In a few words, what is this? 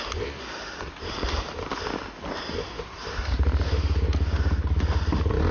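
motorcycle engine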